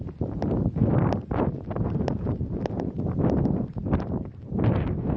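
Someone running with a handheld camera: irregular footfalls on paving, with wind buffeting and handling noise on the microphone.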